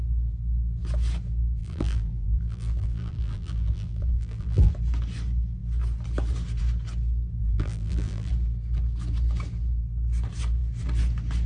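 1992 Topps football cards of thin cardboard being slid off the stack and shuffled through the hands one at a time, a series of soft, irregular scrapes of card against card over a faint low hum. A dull thump comes about four and a half seconds in, and a lighter one near the end.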